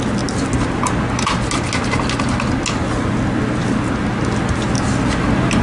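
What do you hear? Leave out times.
Scattered small clicks and taps of a precision screwdriver and tiny screws against the plastic base of a Logitech G Pro Wireless mouse as it is screwed back together, over a low steady hum.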